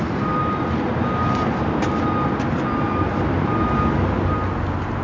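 Vehicle reversing alarm beeping evenly, a little more than once a second, over a low steady rumble.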